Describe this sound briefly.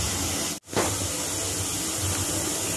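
Steady hiss of steam escaping from a steamer pot while rice-flour dumplings steam.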